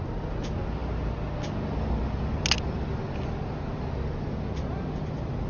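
Steady low rumble of city street traffic, with one sharp camera shutter click about two and a half seconds in from a Fujifilm X-S10 mirrorless camera. A few fainter clicks sit under the rumble.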